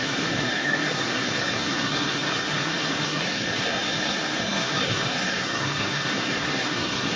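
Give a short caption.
CNC router's high-speed electric spindle running and boring into the edge of a wooden door. A steady high whine sits over a constant rushing noise, with no break.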